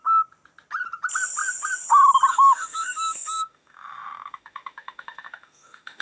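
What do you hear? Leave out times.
Several zebra doves (perkutut) cooing and answering one another in fast runs of short, clear notes, at times overlapping at two pitches.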